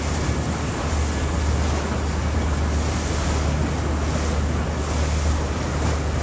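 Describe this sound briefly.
Sightseeing river cruise boat under way, its engine giving a steady low hum, with wind noise on the microphone.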